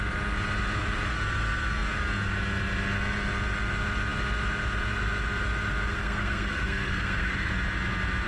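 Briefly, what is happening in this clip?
2003 Ski-Doo MX Z 600 snowmobile's Rotax two-stroke twin engine running under way. Its pitch drops and climbs back several times as the throttle is eased and opened again.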